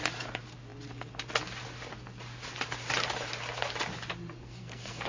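Printed paper sewing-pattern pieces rustling and crinkling as they are handled, with scattered small clicks and a louder rustle about three seconds in.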